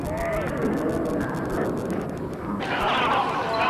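Indistinct voices of people talking, with a sharp click at the very start where the VHS recording cuts. The sound is dull and muffled for the first three seconds or so, then clears.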